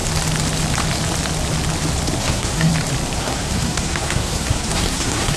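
Falling wet snow pattering on dry leaves and branches: a steady soft hiss with many small scattered ticks, over a faint low hum.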